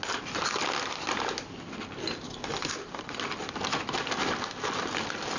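Crunchy snack being chewed close to the microphone: an irregular run of crisp crunches and small crackles.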